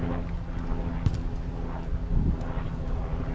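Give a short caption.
Players' shouts carrying across an outdoor football pitch over wind on the microphone and a steady low drone.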